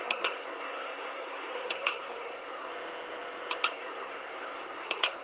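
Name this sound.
computer mouse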